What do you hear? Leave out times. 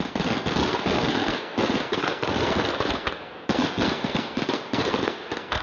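Fireworks display.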